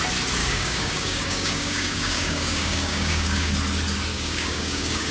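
Water pouring steadily into an outdoor bath, with a low steady hum underneath.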